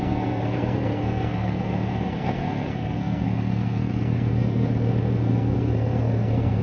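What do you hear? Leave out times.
Self-propelled flail mower's 15-horsepower 420cc OHV engine running steadily while the mower mulches brush.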